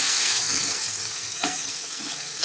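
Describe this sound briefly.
Chopped onions and tomatoes sizzling in hot oil in a pan, with a spatula scraping and knocking against the pan many times as they are stirred.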